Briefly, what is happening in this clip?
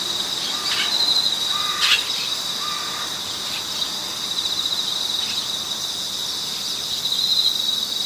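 Crickets chirring in a steady high-pitched drone, with scattered short high chirps and clicks.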